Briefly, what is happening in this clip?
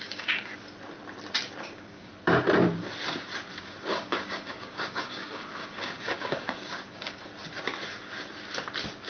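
Hands kneading chapati dough in a bowl, pressing and knocking it with the fists.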